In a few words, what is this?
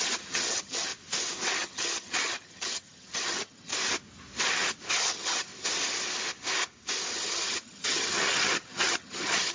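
airbrush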